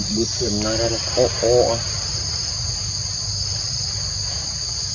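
Insects buzzing as a steady, high-pitched drone. A short stretch of pitched, wavering voice rises over it in the first two seconds.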